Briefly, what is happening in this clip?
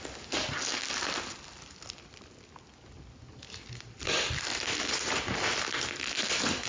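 Hands squeezing, stretching and pulling apart fluffy slime packed with foam beads, giving irregular squishing, crackling handling sounds.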